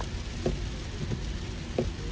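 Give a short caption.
Heavy rain hitting a car's roof and windshield, heard from inside the car: a steady low rumble full of countless single drop hits.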